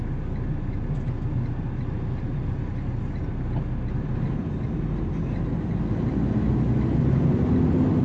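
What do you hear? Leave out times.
Vehicle engine running at a low idle with road noise, heard from inside the cab.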